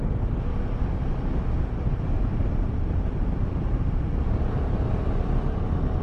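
Royal Enfield Himalayan 450's single-cylinder engine running under way, under a steady low rumble of wind on the microphone.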